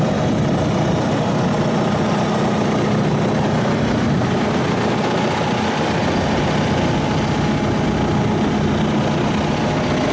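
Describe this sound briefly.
A John Deere 5115M tractor's four-cylinder diesel engine idling steadily.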